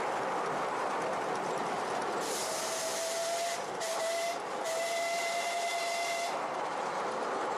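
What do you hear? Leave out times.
Miniature steam railway train running with a steady clatter of wheels on the track.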